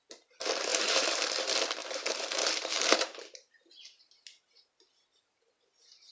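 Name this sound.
stuffing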